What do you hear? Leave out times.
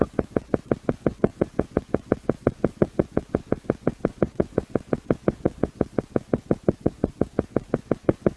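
Theta meditation tone.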